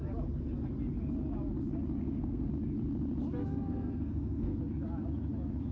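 A car engine idling close by, a steady loud rumble with rapid even pulsing, with people talking faintly in the background.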